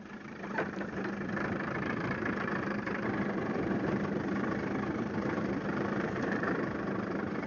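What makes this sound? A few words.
outboard motor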